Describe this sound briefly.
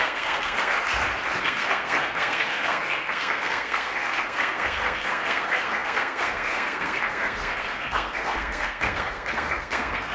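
Audience applauding.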